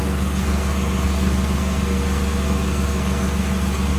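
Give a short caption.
Engine powering a Foley Belsaw M-14 circle sawmill running steadily at constant speed, the saw spinning without cutting.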